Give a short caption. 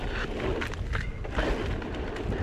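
Propain Rage 3 CF carbon downhill mountain bike descending rough trail: a steady noise of tyres on dirt, broken by frequent sharp knocks and rattles as the wheels and suspension hit bumps.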